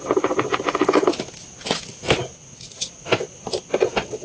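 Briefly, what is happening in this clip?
Hand work with a screwdriver on a wooden speaker cabinet while a woofer is mounted: scattered clicks and taps, with a few stretches of rapid gritty scraping as screws are turned in. A faint steady high whine runs underneath.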